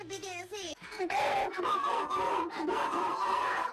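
A human voice wails wordlessly, its pitch sliding up and down, then about a second in breaks into a much louder, harsh, distorted yell.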